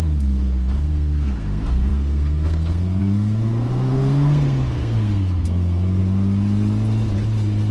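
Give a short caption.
Drift car's engine heard from inside the stripped, roll-caged cabin, revving up and down again and again through a drift.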